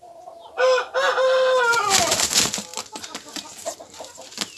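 Domestic hen squawking while being held: one long, loud call about a second in, lasting about two seconds and breaking raspily downward in pitch at its end. A few faint clicks and scuffles follow.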